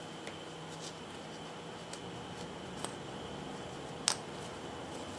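A few faint, sharp clicks and taps of small metal jack parts being handled and fitted, the loudest about three and a half seconds in, over quiet room hiss.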